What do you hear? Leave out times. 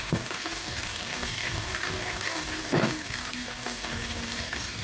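Chicken pieces sizzling in oil in a non-stick frying pan, stirred and turned with wooden utensils.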